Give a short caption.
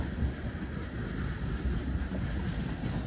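Freight train of tank cars rolling past.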